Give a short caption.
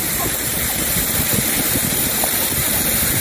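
Steady outdoor rushing noise of a city park, an even hiss, with faint scattered sounds of passers-by.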